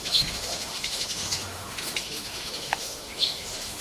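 Turkey poults peeping: short, high chirps scattered about a second apart.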